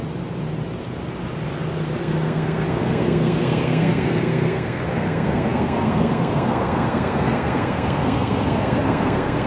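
Road traffic: a motor vehicle's engine hum with tyre noise, swelling about one and a half to three and a half seconds in as it passes and staying loud.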